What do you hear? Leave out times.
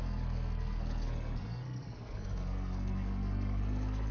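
Car engine running and tyres on the road, heard from inside a moving car.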